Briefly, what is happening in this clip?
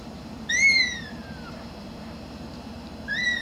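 A very young kitten meowing repeatedly, calling for its mother.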